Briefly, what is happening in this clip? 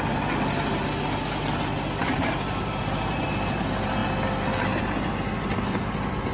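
New Holland compact tractor's diesel engine running steadily as it drags a box blade over a gravel driveway to level it.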